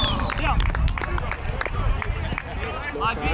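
Footballers shouting and cheering as they celebrate a goal, with sharp claps and slaps and wind rumble on the microphone. A long whistle blast, most likely the referee's, tails off just after it begins.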